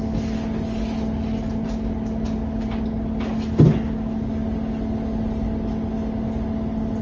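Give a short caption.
Steady low hum of a kitchen appliance, with faint handling clicks as cooked chicken is pulled off the bone over a pot.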